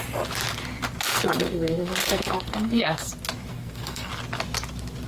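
A plastic potato-chip bag crinkling and crackling as it is handled and turned over, in a run of quick sharp clicks. A short voice sound rises and falls about one and a half seconds in.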